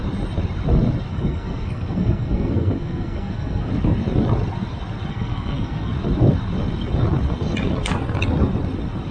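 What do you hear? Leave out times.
Riding noise from a bicycle-mounted action camera: tyre rumble on asphalt and wind on the microphone, with irregular low surges and bumps.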